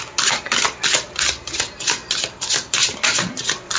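A deck of tarot cards being shuffled by hand: a quick run of short card slaps and flicks, about three to four a second.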